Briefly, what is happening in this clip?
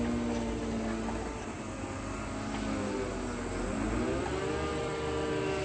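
Diesel engine of a grapple-equipped scrap-handling excavator running under hydraulic load.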